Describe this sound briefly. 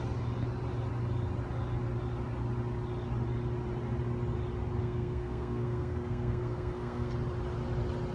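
Steady low mechanical hum with several constant tones, like a machine running nearby.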